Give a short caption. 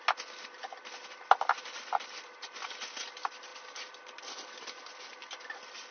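Groceries being unpacked: paper shopping bags and plastic produce bags rustling and crinkling, with irregular knocks and clicks as bottles, jars and packages are set down on a wooden table.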